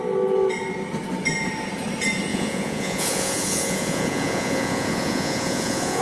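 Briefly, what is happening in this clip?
Amtrak GE Genesis P42 diesel locomotive sounding its horn in several blasts as it approaches.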